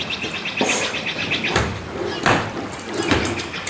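A rapid, high chirping trill for about a second and a half, then a few sharp knocks, the loudest about halfway through.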